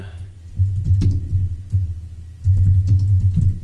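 Typing on a computer keyboard: two short runs of keystrokes, entering a git push command in a terminal.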